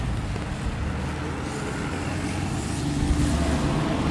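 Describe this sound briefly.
A truck drives past on a wet road.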